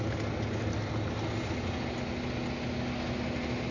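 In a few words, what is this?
fire truck engine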